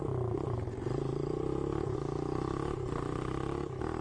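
Small single-cylinder pit bike engine running under way, a steady buzzing drone that dips briefly about a second in.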